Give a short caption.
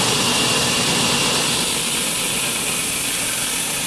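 MM2012A double belt sanding machine running, its abrasive belts giving a loud, steady hissing rush.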